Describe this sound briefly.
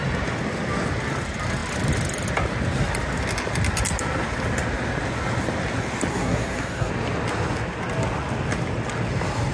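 Outdoor ambience with a steady low rumble of movement and wind on the microphone.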